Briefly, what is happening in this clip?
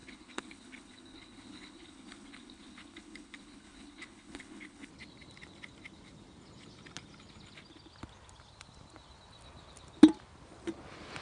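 Small wood fire crackling faintly.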